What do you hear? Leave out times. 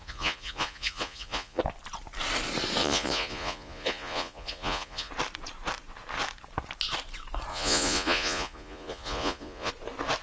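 Close-up mouth sounds of a person biting into and chewing a soft white bun: wet, crackly chewing throughout, with three louder stretches of biting spread through.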